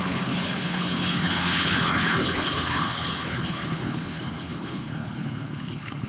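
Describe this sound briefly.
A motor vehicle passing by.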